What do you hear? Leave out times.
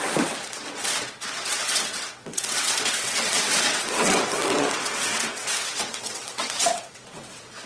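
Cardboard box and packing material rustling and scraping during unboxing, with about six sharp knocks as items are set down on a table.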